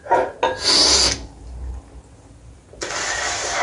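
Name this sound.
breathing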